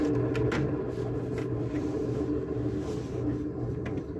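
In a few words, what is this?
air conditioner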